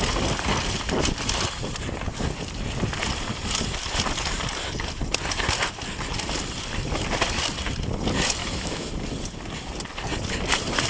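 Wind rushing over the camera microphone as a downhill mountain bike descends a rough, rocky dirt singletrack, with tyres on gravel and a steady run of rattles and knocks from the bike over the bumps. The noise drops briefly near the end as the bike slows into a turn.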